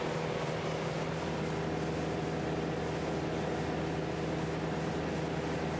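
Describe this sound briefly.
Cessna 177B Cardinal's four-cylinder Lycoming engine and propeller running steadily in flight, heard from inside the cabin.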